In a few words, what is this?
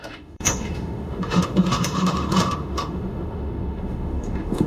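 lathe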